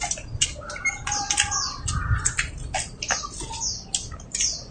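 Small birds chirping, with many short, high, falling chirps in quick succession. Alongside them come faint sharp clicks from eating: a metal spoon tapping a small ceramic bowl, and chewing.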